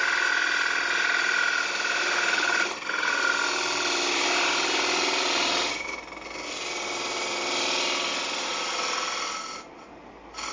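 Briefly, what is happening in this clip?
A gouge cutting a spinning Russian olive bowl on a Laguna Revo 12/16 wood lathe: a steady scraping hiss of shavings coming off, with steady tones running through it. It breaks off briefly a few times as the tool is lifted from the wood.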